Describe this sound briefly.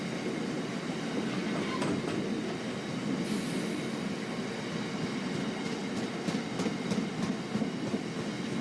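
A freight train of covered bogie hopper wagons rolling past close by: a steady rumble of wheels on rail.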